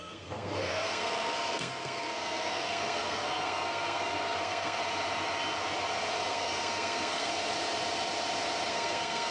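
Harrison 140 metal lathe starting up about half a second in, its whine rising to speed, then running steadily with a constant gear whine while the tool turns down a silver steel bar. A single click sounds about two seconds in.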